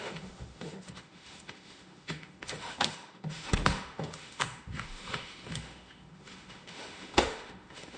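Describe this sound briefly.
Pink crunchy slime being squished, pressed and pulled by hand on a wooden tabletop, giving many small irregular pops and clicks.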